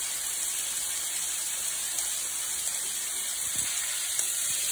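Chopped vegetables frying in oil in a pan, a steady sizzle, with a hand pepper mill grinding pepper over them.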